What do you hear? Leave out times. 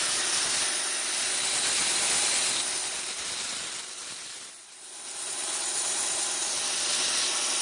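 Wood lathe spinning a young oak log while a hand-held tool cuts and smooths the turning wood, throwing shavings and dust.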